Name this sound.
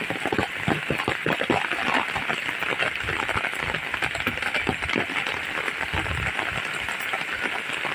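rain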